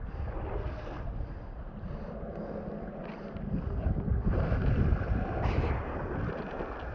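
Wind buffeting the camera's microphone while kitesurfing on the sea, with water rushing and splashing past. It grows louder about halfway through.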